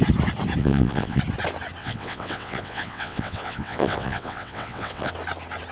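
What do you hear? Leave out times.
Dog panting steadily, over the crunch of footsteps on a dirt track.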